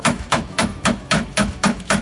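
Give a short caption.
Small dent-repair tool tapping a car's steel door panel, knocking out a dent.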